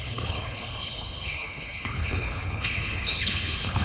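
Basketball bouncing on a hardwood gym court during a pickup game, over the general noise of the hall, with a few sharp bounces in the second half.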